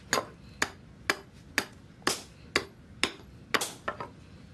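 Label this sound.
hammer, angle grinder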